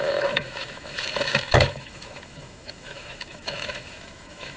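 Handling noise from a small camera being picked up and turned over: faint rustling and scraping, with one sharp knock a little under two seconds in.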